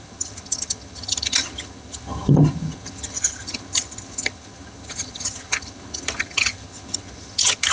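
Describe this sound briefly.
Plastic shrink-wrap being cut with a knife and torn off a deck of game cards.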